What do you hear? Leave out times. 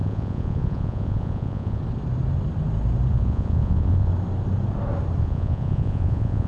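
Busy multi-lane road traffic with cars, pickups and motorbikes passing close by as a steady engine rumble.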